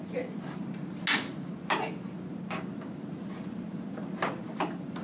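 A kitchen knife knocking against a cutting board as carrots are diced: a few sharp, irregularly spaced strikes, the loudest about a second in.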